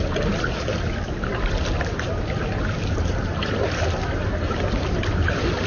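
Kayak being paddled on a calm canal: the paddle blades dip into the water and water trickles and drips off them in many small splashes, over a steady low rumble.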